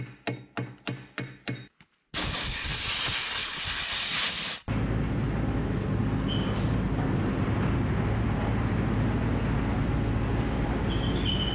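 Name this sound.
wire brush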